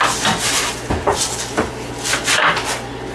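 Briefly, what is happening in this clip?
Scattered knocks, clunks and rattles of a vacuum-tube amplifier chassis being handled and moved up onto a workbench, over a steady low hum.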